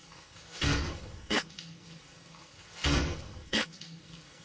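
A door closing: two dull thuds, each followed less than a second later by a sharp click.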